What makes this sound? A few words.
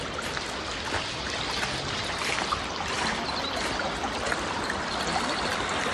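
creek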